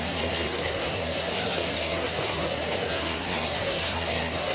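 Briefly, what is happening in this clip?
Small single-engine biplane's engine and propeller running steadily at power, with heavy wind rush over the wing-mounted microphone.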